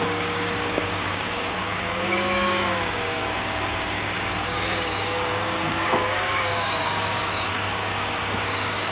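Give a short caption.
Air Hogs Vectron Wave toy flying saucer hovering, its small electric propeller motor whining steadily.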